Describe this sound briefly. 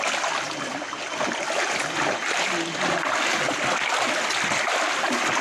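Shallow stream water splashing and sloshing as someone wades and dips a cloth sack through it, in irregular splashes.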